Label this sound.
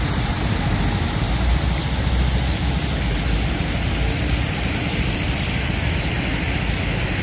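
traffic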